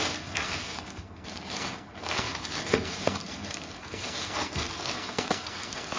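Plastic courier mailer bag crinkling and rustling as hands pull it off a cardboard box, with scattered crackles and a louder burst of crinkling just after the start.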